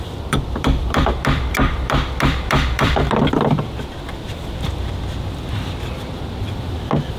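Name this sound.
hammer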